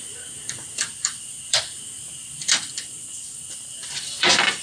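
A few sharp clicks and small knocks, irregularly spaced over the seconds, with one louder knock near the end: hands working the snow bus cab's dash controls and fittings.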